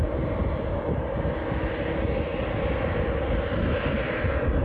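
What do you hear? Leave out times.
Passenger aircraft engines running loudly on or over the runway.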